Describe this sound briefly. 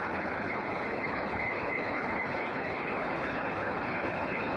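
Trains moving through a station: a steady rumble of railway rolling stock, with a locomotive-hauled train drawing slowly in beside the platform. A faint high wheel squeal comes and goes.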